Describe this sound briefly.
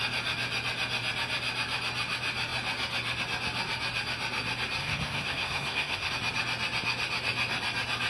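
LGB G-scale model trains running on overhead shelf track, a steady rasping mechanical sound that goes on without a break.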